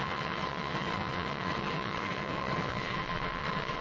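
Airbus A320 jet engines at taxi idle: a steady rushing hum with a faint whine held on a few tones.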